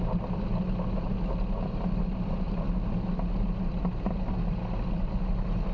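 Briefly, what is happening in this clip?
Foxbat light aircraft's engine and propeller running steadily at low power while the plane taxis along a grass and dirt airstrip, a steady low hum.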